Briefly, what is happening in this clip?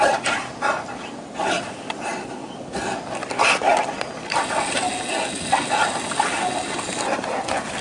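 Two Cane Corso dogs playing rough in the snow: irregular dog sounds, panting and short vocal noises among scuffling, through most of the stretch.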